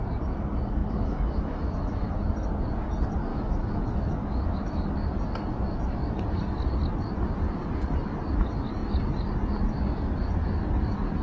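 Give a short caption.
Crickets chirping in runs of quick, high-pitched pulses, over a steady low rumble.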